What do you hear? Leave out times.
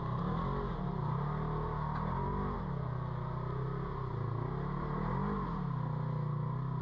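Off-road vehicle engine under changing throttle.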